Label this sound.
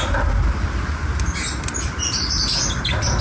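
lovebird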